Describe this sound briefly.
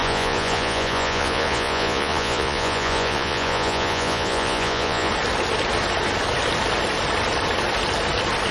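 Waterfall: water rushing steadily without a break.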